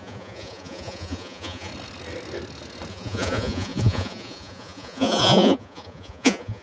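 Mountain bikes passing on a dirt cross-country race course, with tyre and drivetrain noise and clattering over rough ground. A louder rush of noise comes about five seconds in, and a sharp knock follows a second later.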